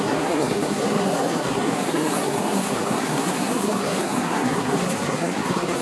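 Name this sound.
metro station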